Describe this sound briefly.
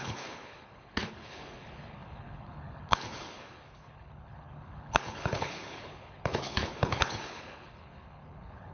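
Gunshots at a shooting range.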